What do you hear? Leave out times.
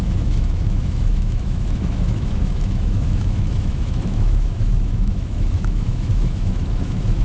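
Steady low rumble of a car driving on a wet road, tyre and engine noise heard from inside the cabin.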